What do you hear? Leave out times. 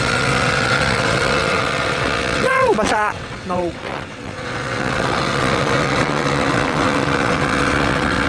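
Yamaha 150cc motorcycle engine running while riding, its pitch rising and falling gently with the throttle, with wind noise over it.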